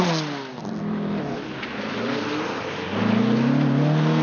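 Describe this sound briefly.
Rally cars at full throttle on a stage, engines revving up and dropping back again and again through gear changes and corners.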